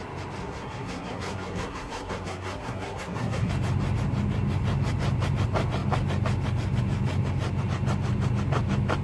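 Paintbrush bristles scrubbing paint onto a stretched canvas in quick back-and-forth strokes, a scratchy rubbing several times a second. A low steady hum comes in about three seconds in.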